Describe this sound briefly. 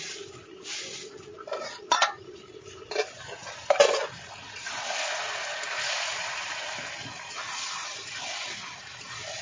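Metal clanks of a lid on a kadai.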